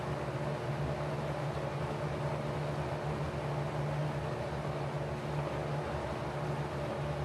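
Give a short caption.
Packard 99319 single-speed 1/5 hp electric motor spinning a 20-inch four-blade, 27° pitch propeller at about 1050 rpm: a steady hum over an even whoosh of moving air.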